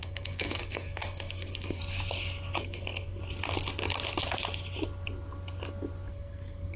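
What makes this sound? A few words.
plastic packaging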